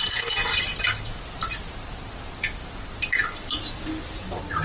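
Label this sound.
dripping water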